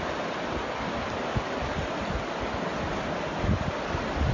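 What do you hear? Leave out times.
River rushing over rocky riffles and small rapids, a steady even rush.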